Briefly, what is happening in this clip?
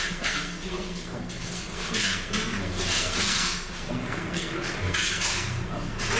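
Plastering trowel spreading the first coat of finish plaster over sand-and-cement render.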